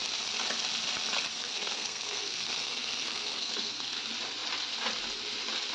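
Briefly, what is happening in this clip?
Whole small fish shallow-frying in hot oil in a flat pan: steady, dense sizzling with a few scattered small pops of spitting oil.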